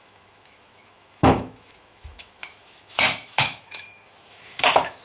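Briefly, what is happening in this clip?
1999 Honda Civic brake calipers and their small metal parts handled and set down on a cloth-covered bench: a series of about seven separate knocks and light metallic clinks, some ringing briefly.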